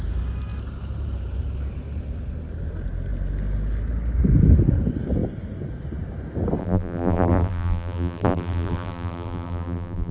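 A vehicle driving on a rough mountain road: a steady low rumble of engine and road noise. From about halfway through, wind buffets the microphone in several gusts.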